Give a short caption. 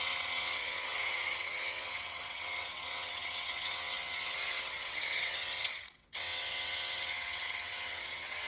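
Handheld electric dreadlocks machine running with a steady buzz as it works natural hair into dreadlocks.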